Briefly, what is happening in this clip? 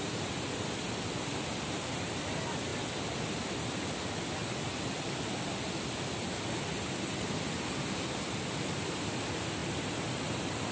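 Waterfall: water pouring down a rock face and over boulders, a steady, unbroken rush.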